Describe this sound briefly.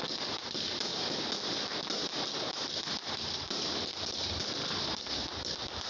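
Fireworks display going off: a dense, steady crackle of bursting aerial fireworks, broken by many sharp bangs.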